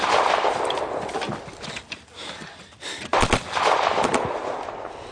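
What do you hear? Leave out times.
Gunfire.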